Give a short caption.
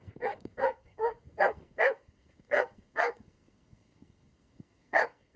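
Golden retriever barking repeatedly.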